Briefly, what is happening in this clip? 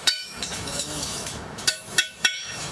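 Metal struck against metal: sharp, ringing clinks that come in three quick runs of several strikes each.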